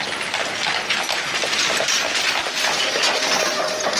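Horses' hooves clattering and a horse-drawn carriage rattling along, a dense run of quick, irregular knocks over a steady rumble.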